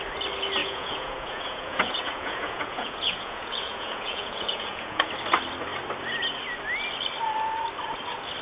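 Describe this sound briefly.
A hen's soft clucks and scattered faint bird chirps, with occasional light clicks.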